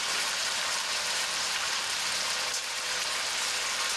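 Chicken pieces sizzling steadily in hot oil in a stainless steel skillet while being turned with metal tongs, with one sharp click of the tongs against the pan about two-thirds of the way through.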